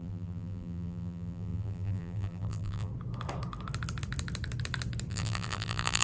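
Typing on a computer keyboard: a few scattered key clicks, then a fast, continuous run of keystrokes from about three and a half seconds in.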